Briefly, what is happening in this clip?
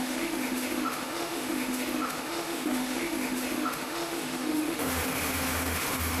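Water running steadily from a tap.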